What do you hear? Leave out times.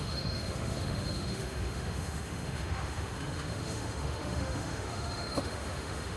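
A steady low rumble, with a few faint clinks of a steel spoon against steel bowls and a steel thali.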